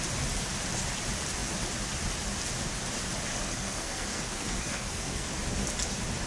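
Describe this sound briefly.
Steady rain falling in a thunderstorm, with a low rumble of thunder underneath.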